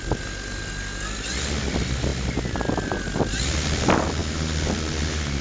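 MikroKopter multicopter's electric motors and propellers whining as it hovers low, the pitch sagging and rising again a few times as the motors correct. Gusty wind buffets the microphone in repeated low rumbles.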